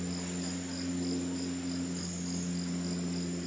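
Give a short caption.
Insects calling in the rainforest.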